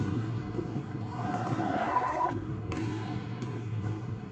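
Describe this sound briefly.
Volleyball practice play in a large echoing gym: a few sharp thumps of the ball being struck.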